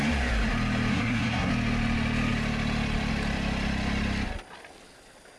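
Triumph Tiger 800's three-cylinder engine running at low speed, its pitch dropping about half a second in and then holding steady. It cuts off suddenly about four and a half seconds in as the engine is switched off.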